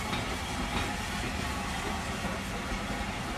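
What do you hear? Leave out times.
A steam-hauled passenger train, LMS Black Five 4-6-0 No. 45231 with its coaches, rolling slowly past: a steady rumble of wheels on rail with some clickety-clack.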